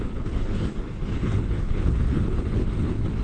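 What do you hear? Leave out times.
A 125cc Sinnis Akuma motorcycle engine running at road speed, heard from the rider's own bike.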